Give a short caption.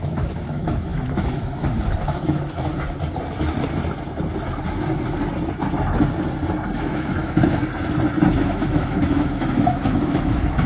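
Water glugging and pouring from an upturned plastic jerrycan into a plastic water tank, growing louder.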